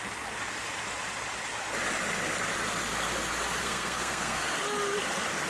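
Shallow stream of water trickling and splashing over rocks, a steady rushing that gets a little louder about two seconds in.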